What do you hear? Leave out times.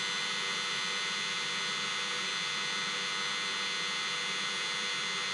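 The diesel-fired auxiliary block heater of a 2016 Mercedes Sprinter, running steadily with a jet-like whine from its fan. It keeps running after being switched off, a cool-down run before it stops.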